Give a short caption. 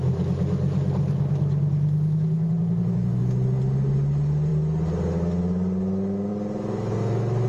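Dodge Viper GTS's V10 engine heard from inside the cabin, running steadily at low revs.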